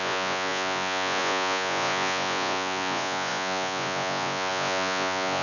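Floodwater from a broken city water main rushing through a yard in a steady, loud torrent, with a faint low hum underneath.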